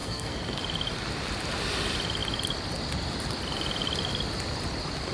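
Night-time outdoor ambience: a steady hiss with a frog calling three times, each call a short, rapid, high trill.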